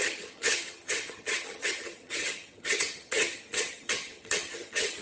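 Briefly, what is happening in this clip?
Hand-twisted pepper grinder grinding black peppercorns.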